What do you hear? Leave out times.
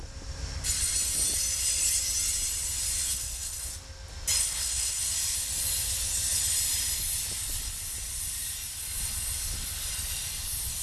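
Amtrak Superliner passenger cars rolling slowly past behind a GE P42DC diesel locomotive, the wheels giving a high, hissing squeal over a low rumble.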